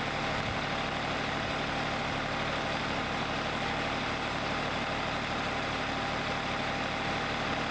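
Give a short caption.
Wood-Mizer LT40 Wide band sawmill running, making a cut through a pine log with its engine steady under load.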